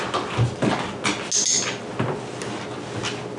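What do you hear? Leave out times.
A dog's paws and claws tapping on a hardwood floor and a low wooden platform as it walks and turns.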